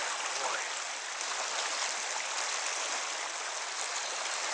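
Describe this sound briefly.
Fast, shallow river current rushing steadily over rocks.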